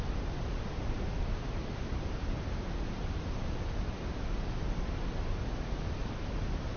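Calibrated brown noise test signal: a steady, unbroken hiss-like rumble, strongest in the bass and falling away toward the treble.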